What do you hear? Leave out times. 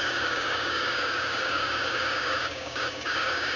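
Eberline RM-14SA Geiger counter with a pancake probe, its speaker clicking so fast that the clicks merge into a steady hiss: the meter is pegged by heavy X-rays (bremsstrahlung) from a homemade electron-beam tube.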